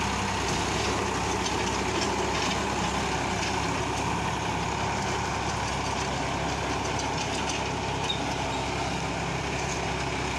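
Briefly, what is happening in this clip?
Sonalika DI 745 tractor's diesel engine running steadily under load, driving a rotavator that churns through the soil.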